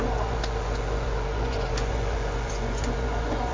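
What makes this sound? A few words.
knife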